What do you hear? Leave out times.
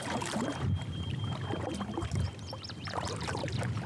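Kayak paddle strokes, with blades dipping and pulling through lake water and water splashing and dripping off them in an irregular rhythm.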